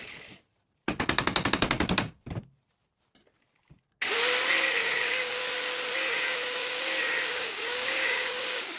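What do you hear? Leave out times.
Angle grinder cutting a slot into a steel hood-strut ball socket clamped in a vise, in two passes.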